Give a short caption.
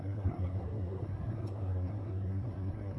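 Cockpit noise of a Bombardier Challenger 350 business jet in flight on approach: a steady, loud rush of airflow with a low hum.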